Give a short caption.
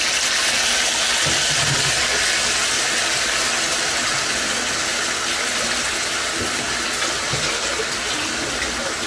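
Sardines sizzling in a cast-iron skillet alongside a pot of water at the boil, a steady hiss that slowly eases.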